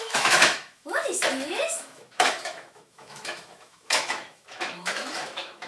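A cardboard toy box being opened and the toy cars pulled out: several short bursts of rustling and scraping packaging, with voices in between.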